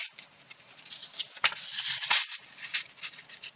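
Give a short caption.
A square sheet of origami paper being folded and creased by hand: irregular rustling and crinkling of the paper, with many short, sharp crackles.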